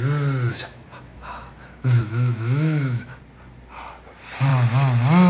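A man's voice sounding a sustained voiced consonant, a buzzing hum with a hiss on top, three times in a row. Each lasts about a second and glides up and down in pitch, as in a singer's warm-up exercise on voiced consonants.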